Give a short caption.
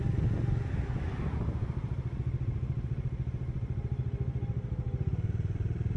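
Motorcycle riding at road speed: a steady low engine and wind rumble, with several loud rushes as vehicles pass close by.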